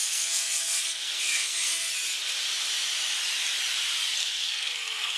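Angle grinder with a thin metal cutting wheel slicing through the sheet-steel lip of a car's front fender, a steady loud grinding whine. Near the end the grinder comes off the metal and its motor winds down with a falling pitch.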